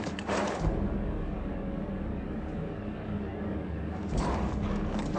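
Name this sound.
horse hooves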